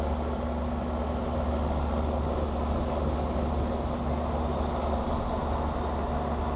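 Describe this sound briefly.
Rooftop air-conditioning unit running with a steady low hum, broken by a few sharp clicks and knocks from its service panel being opened.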